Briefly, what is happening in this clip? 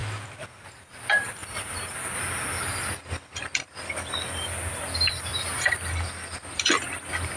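Outdoor ambience: a steady high-pitched insect drone with scattered bird chirps, and a few sharp clicks.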